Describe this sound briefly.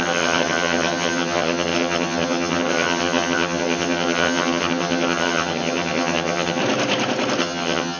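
Brother computerised embroidery machine stitching at speed: the needle runs in a fast, even rhythm, with a short rising whine recurring several times as the hoop moves.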